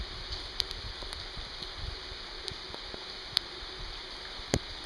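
Steady rain falling, with scattered sharp drops landing close by, the loudest a little after three and a half and four and a half seconds in.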